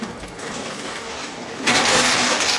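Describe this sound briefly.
Vibratory feed trays of a linear weigher rattling steel bolts along, with a steady hum underneath.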